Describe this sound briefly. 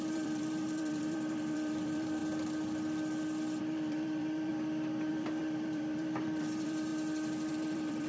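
A steady motor-like hum at one unchanging pitch, even in level throughout.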